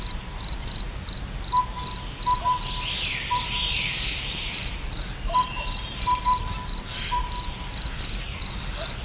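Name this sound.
cricket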